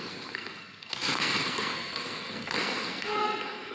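Sharp hits during a doubles match rally: a quick pair of strikes about a second in and another near three seconds, over a wash of hall noise.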